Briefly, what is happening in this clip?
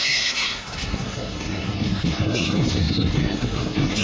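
A flock of gulls calling: many short, overlapping squawks throughout.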